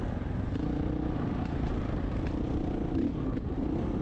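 A vehicle engine running steadily under way, its pitch wavering a little, over a constant low rumble of road and wind noise.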